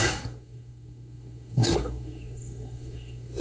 Sound effects > Objects / House appliances
METLHndl-Samsung Galaxy Smartphone Pan, Lid, Open, Close Nicholas Judy TDC
A pan lid opening and closing.
close, Phone-recording, open, foley, pan, lid